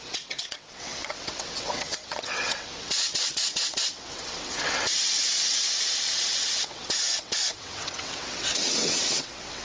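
Compressed-air gravity-feed spray gun spraying paint, a loud even hiss in long bursts from about halfway through, broken by a few short pauses where the trigger is released. Before that, short hisses and handling clicks.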